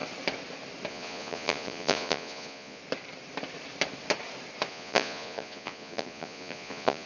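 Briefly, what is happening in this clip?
Fireworks and firecrackers going off across a city at night.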